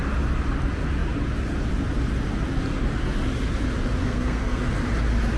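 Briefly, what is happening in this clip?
Night-time city street ambience.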